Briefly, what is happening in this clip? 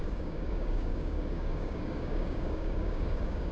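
Steady low rumble of a double-decker bus in motion, heard from the upper deck: engine and road noise carried through the cabin.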